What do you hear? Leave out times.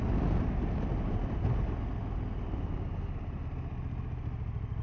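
KTM 1290 Super Duke GT's V-twin engine running.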